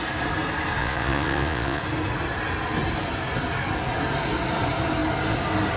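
Rebuilt Bulleid Battle of Britain class Pacific steam locomotive 34059 running slowly toward the listener: a steady low rumble with a hiss of steam and a thin high tone over it, growing a little louder as it nears.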